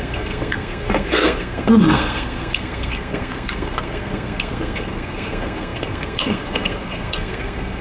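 A person chewing food close to the microphone, with small wet mouth clicks scattered throughout. A short vocal sound falling in pitch comes about one and a half seconds in.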